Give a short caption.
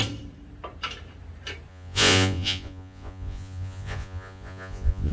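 Air impact wrench running in short bursts, driving bolts on the truck's front bumper brackets.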